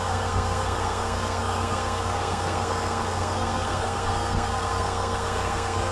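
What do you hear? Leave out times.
Steady electrical mains hum with a stack of faint steady tones and a background hiss, with a faint tick or two.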